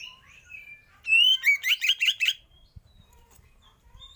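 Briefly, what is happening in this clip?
Oriental magpie-robin singing: about six loud bursts of rapid, varied whistled and chattering phrases, separated by quieter scattered notes.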